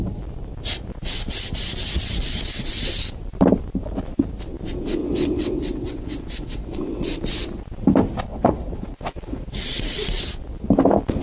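Handling sounds: tissue paper rustling in several short bouts while small ceramic bearings are picked up and set down on cardboard with a few sharp knocks, the loudest a little past the middle.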